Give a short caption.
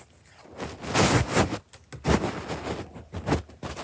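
Irregular rustling and scuffling of a cat batting and grabbing at a feather wand toy on a carpeted cat tree.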